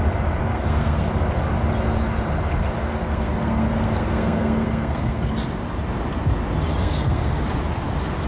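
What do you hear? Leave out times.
An engine running steadily.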